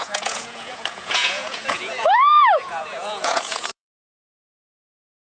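Skateboard on a concrete skatepark ledge, with sharp clacks and scraping and voices talking. About halfway through comes a loud high call that rises and falls once. The sound cuts off abruptly about three and a half seconds in, leaving silence.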